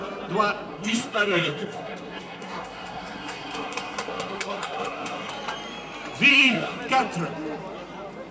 Place de la Monnaie, Bruxelles, Belgique - Speeches at the demonstration.
Discours lors de la manifestation syndicale pour le pouvoir d’achat.
Speeches at the trade union demonstration for purchasing power.
Tech Note : Sony PCM-M10 internal microphones.